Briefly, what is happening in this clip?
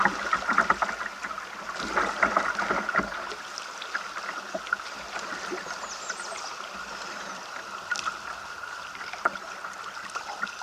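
Kayak running through a shallow riffle: water splashing and rushing along the hull.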